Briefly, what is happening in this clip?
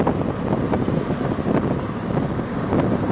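Wind rushing in through a moving car's open windows and buffeting the microphone inside the cabin, a loud, fluttering rush over the car's road noise.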